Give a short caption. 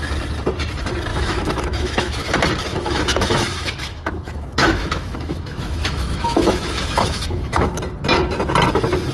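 Scattered metal clicks and knocks as knife blades are handled and slotted into the spring-loaded blade holders of a Pottinger Torro 5100 forage wagon's cutter bar.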